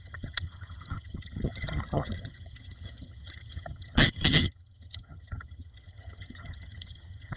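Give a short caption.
Underwater sound from an action camera on a snorkelling dive over coral reef.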